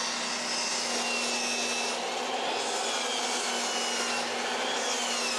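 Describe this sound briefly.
Portable table saw ripping a long wooden board lengthwise: the saw's motor runs steadily under load while the blade cuts through the wood, its pitch shifting slightly as the board is fed through.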